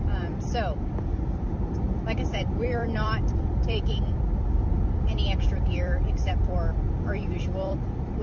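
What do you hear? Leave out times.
A woman talking over the steady low rumble of a car on the road, heard inside the cabin.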